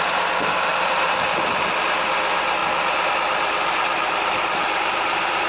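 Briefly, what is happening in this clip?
2005 John Deere 8320 tractor's six-cylinder diesel engine running as the tractor drives off.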